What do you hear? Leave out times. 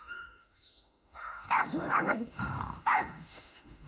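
Dogs barking.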